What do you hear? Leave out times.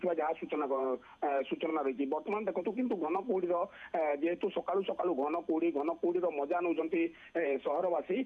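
Speech only: a man talking continuously over a telephone line, his voice narrow and thin.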